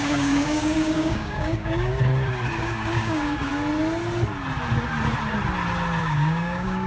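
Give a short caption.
Drift car's engine revving hard, heard from inside the cabin, its pitch rising and falling with the throttle as the car slides, with tyres squealing.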